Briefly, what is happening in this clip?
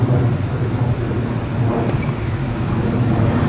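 Steady low rumble of outdoor background noise like road traffic.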